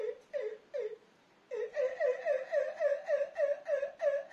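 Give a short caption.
A man imitating an animal call with his voice.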